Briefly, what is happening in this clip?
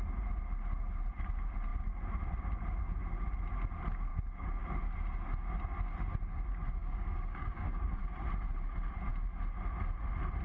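Steady wind rush over a bicycle-mounted action camera's microphone at descending speed, mixed with road noise, unbroken and loud.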